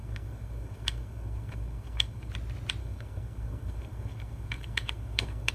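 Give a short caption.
Computer keyboard keys being pressed.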